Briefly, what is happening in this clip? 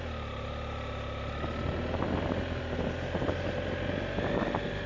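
Motorcycle engine running at low road speed as the bike picks up pace, getting steadily louder.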